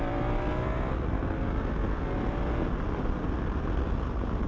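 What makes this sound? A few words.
motorcycle engine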